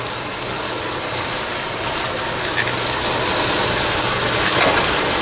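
Onions, garlic and spices sizzling in hot oil in a non-stick frying pan, an even hiss that slowly grows louder, over the steady low hum of a kitchen vent fan.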